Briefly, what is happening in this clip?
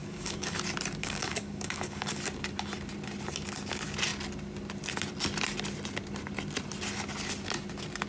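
Sheet of two-sided origami paper crinkling and crackling under the fingers as it is folded and shaped by hand, in many short sharp bursts, over a faint steady hum.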